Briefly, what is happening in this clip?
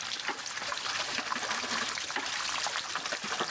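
Hot oil sizzling and crackling in a wok as a whole deep-fried bird is lifted out of it.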